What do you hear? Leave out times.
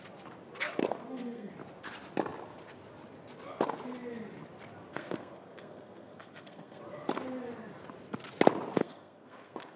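Tennis ball struck back and forth in a long baseline rally on a clay court.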